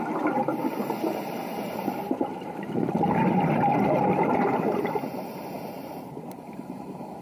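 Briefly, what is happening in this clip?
Scuba diver breathing through a regulator, heard underwater.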